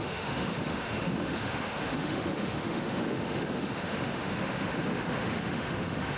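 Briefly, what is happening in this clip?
Caterpillar D6C crawler dozer's diesel engine running steadily under load while it pushes dirt with its blade.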